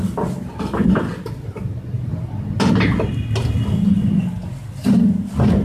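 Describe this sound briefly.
Sheet-metal cover panels of a generator canopy being fitted and shut.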